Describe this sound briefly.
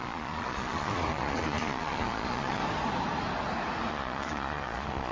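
Road traffic on a multi-lane street.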